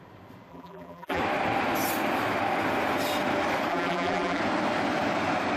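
Electric locomotive running light past on main-line track: a steady rumble of motors and wheels on rail that cuts in suddenly about a second in, with two brief high hisses about a second apart.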